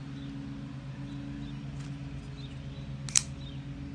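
A single sharp click about three seconds in: the Revo Ness folding knife's blade swinging open on its ball-bearing pivot and locking into its frame lock. A steady low hum runs underneath.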